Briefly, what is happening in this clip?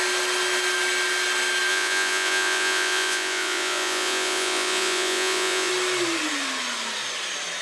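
A CNC router spindle running at speed together with a vacuum cleaner's hiss.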